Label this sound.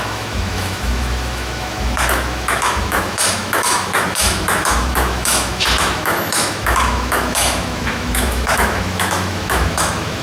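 table tennis ball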